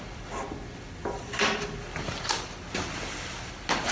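A few light clicks and knocks of hands working on the painted sheet-metal tank, the sharpest about one and a half seconds in.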